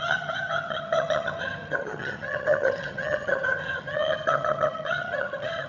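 A young woman laughing hard and without a break, in a long run of quick, short laughs.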